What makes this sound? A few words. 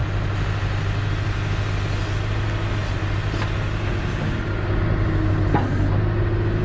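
truck engine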